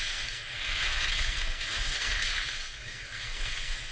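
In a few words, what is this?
skis on snow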